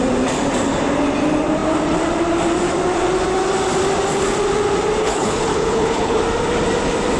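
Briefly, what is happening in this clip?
Moscow Metro 81-717 "Nomernoy" train pulling out of a station and accelerating, its traction-motor whine rising steadily in pitch over the running noise of the wheels on the rails.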